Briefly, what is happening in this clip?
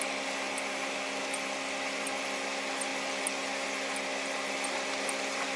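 A machine's steady hum: several even pitched tones with a hiss above them, unchanging throughout.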